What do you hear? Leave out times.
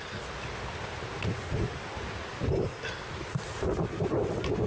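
A football punched away by a goalkeeper.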